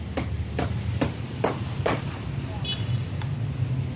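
Hammer blows at a steady pace of about two to three a second, stopping about two seconds in, followed by two lighter strikes, one with a short metallic ring. A steady low hum runs underneath.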